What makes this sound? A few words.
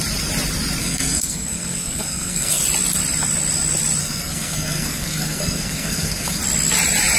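insects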